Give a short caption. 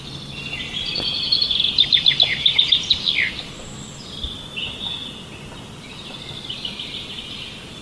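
Wild birds singing, with two bursts of rapid chirping trills.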